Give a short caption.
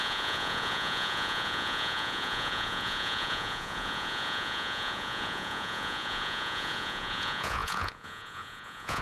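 Air rushing past an RC glider's onboard camera in flight, a steady hiss that swells and fades.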